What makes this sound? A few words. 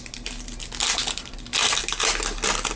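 card pack wrapper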